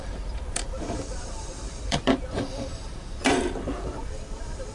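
A few light clicks and knocks as a radio's dial assembly is freed from its screws and lowered out of a wooden console cabinet, the sharpest knock about three and a half seconds in.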